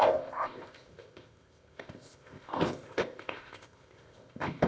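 A dog barking in a few separate bursts, loudest right at the start, with more barks about three seconds in and again near the end.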